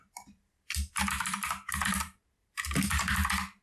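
Typing on a computer keyboard in two quick runs of keystrokes, the first about a second in and the second near the end.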